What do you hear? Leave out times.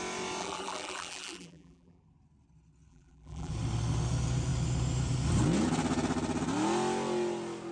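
Chevrolet Trailblazer SS drag car's V8 idling and blipping the throttle in short rising-and-falling revs.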